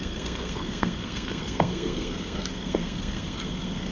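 N scale model train, a small diesel locomotive pulling cabooses, rolling past on the track: a faint steady hiss with a few light clicks from the wheels.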